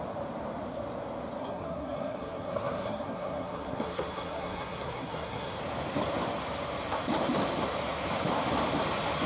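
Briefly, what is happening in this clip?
Two-car KiHa 147 diesel railcar train pulling into a station.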